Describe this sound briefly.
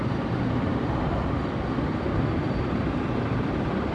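Steady, even background rush of room noise that holds at the same level throughout.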